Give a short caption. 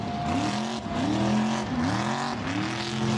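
Truck engines revving hard in repeated surges, pitch climbing and dropping again and again, under a dense hiss of noise.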